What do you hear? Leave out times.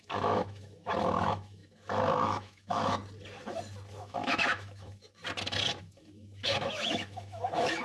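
Rubber-gloved hands scrubbing a soapy cut-crystal bowl.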